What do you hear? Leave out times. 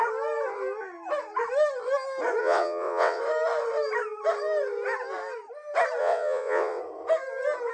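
Several Alaskan malamutes and a golden retriever puppy howling together, many overlapping voices gliding up and down in pitch.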